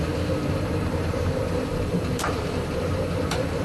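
Traction elevator car travelling in its shaft, with a steady low hum. A sharp click sounds about two and a half seconds in and a fainter one about a second later.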